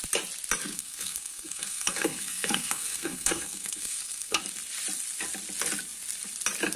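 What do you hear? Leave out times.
Fried rice sizzling in a hot frying pan while a metal spatula tosses and scrapes it, with frequent scrapes and taps of the spatula against the pan.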